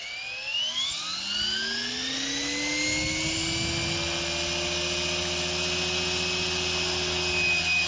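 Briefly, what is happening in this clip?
GAUI Hurricane 425 RC helicopter spooling up.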